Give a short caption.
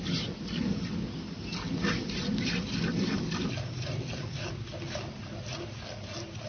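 Cow being milked by hand into a steel pail.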